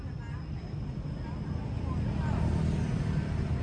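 Low rumble of a motor vehicle engine nearby, growing louder through the second half. A few faint, short high cries sound over it.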